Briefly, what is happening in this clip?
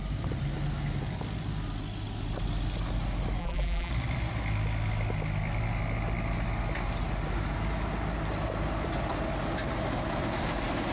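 A 2006 Dodge Ram 1500 pickup's engine running as the truck is driven across grass.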